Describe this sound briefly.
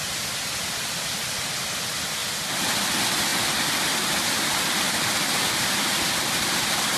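Waterfall: white water pouring over rock ledges, a steady rushing hiss with no pitch.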